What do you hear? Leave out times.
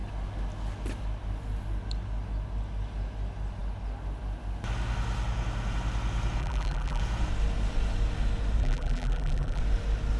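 A motor vehicle's engine running with a low, steady throb.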